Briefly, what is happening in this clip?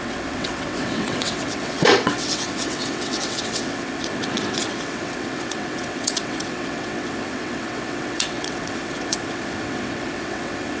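A metal key and padlock handled by hand.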